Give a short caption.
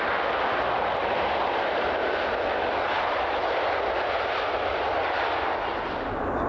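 Airliner engines, a loud steady rush of engine noise.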